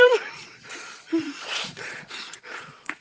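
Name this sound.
bang snap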